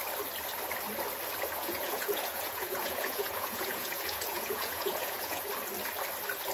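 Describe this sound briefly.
Water of a small rocky river running steadily.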